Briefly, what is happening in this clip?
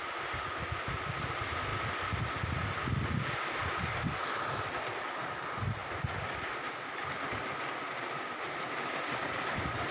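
Heavy rain falling on reeds and foliage as a steady, loud hiss.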